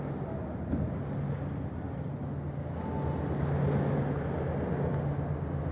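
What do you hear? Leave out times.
Steady low engine hum with a constant drone tone and a rumbling background.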